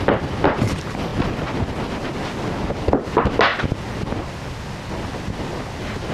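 Light knocks and clatter of wooden strips and a plastic glue bottle being handled on a workbench, with a cluster of sharper knocks about three seconds in, over a steady background hiss.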